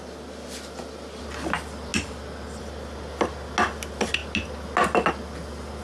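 Wooden rolling pin working pita dough on a countertop, with a string of sharp clicks and knocks starting about one and a half seconds in and bunching together near the end, over a steady low hum.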